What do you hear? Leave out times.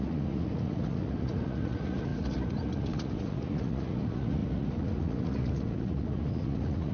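Steady cabin noise inside an Airbus A320-232 on final approach: its IAE V2527 engines and the airflow over the fuselage, an even low rumble with a faint steady hum.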